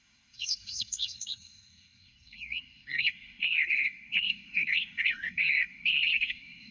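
Small songbirds chirping in quick, twittering calls. A short burst comes about half a second in, then a longer, denser run of chirps from about two and a half seconds in, which stops a second before the end.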